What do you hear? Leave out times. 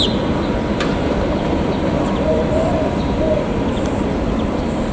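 Steady low rumble of an ER2R electric multiple unit running through the station.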